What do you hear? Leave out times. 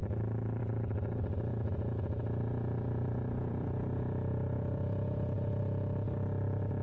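Yamaha FZ150i (Vixion) 150 cc single-cylinder engine on the move, running through a very loud aftermarket GP racing exhaust. The note holds fairly steady.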